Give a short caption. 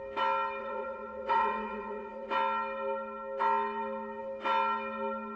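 A single swinging church bell, tuned to A-sharp, ringing alone.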